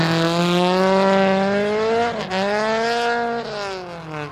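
Toyota AE86 Sprinter Trueno engine revving hard while the car drifts on a track. The pitch climbs, drops sharply about two and a half seconds in, climbs again, then falls away and fades near the end.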